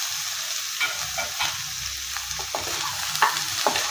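Mutton pieces and sliced onions frying in a nonstick pan with a steady sizzle, while a wooden spatula stirs them, scraping and tapping against the pan a few times.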